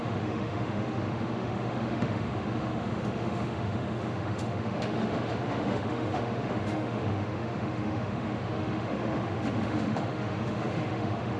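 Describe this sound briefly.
Steady low mechanical hum, with a few faint clicks and taps.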